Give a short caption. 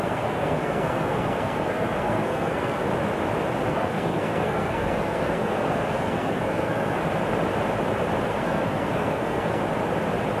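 Steady running noise of a motor car under way: an even rumble and road hiss with a faint low hum.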